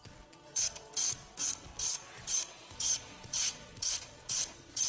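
Hand socket ratchet clicking in even strokes, about two a second, starting about a second in, as the nut is run down onto the rear axle's spherical ball joint stud.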